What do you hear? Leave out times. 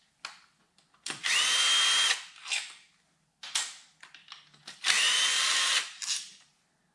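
Ryobi cordless drill backing out the clutch-cover screws on a Ducati 400SS engine.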